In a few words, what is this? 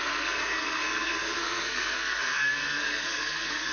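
ducted fan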